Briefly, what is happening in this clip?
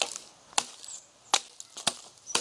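A blade chopping into the husk of a tender coconut held on a log.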